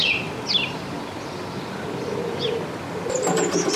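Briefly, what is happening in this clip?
Outdoor birdsong.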